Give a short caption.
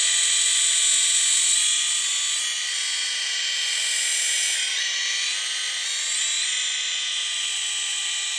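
Radio-controlled model helicopter in flight: its motor and rotor give a steady high-pitched whine of several tones.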